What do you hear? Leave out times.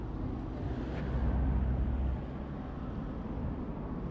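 Road traffic running along a town street, with cars passing close by.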